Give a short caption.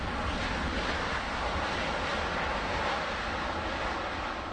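Airbus A350-1000 jet engines (Rolls-Royce Trent XWB) on landing.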